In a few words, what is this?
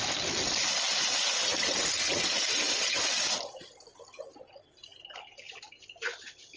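water tap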